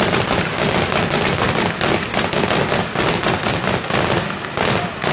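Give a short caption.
Traditional Maltese daytime fireworks: aerial shells bursting in a rapid, continuous barrage of bangs and cracks.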